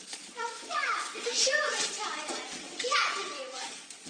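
Children's voices speaking dialogue in Manx Gaelic, several short lines in turn.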